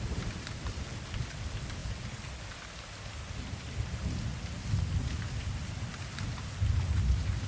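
Rain falling with a dense patter over rolling thunder. The low rumble eases about a third of the way in, then swells again about halfway through and once more near the end.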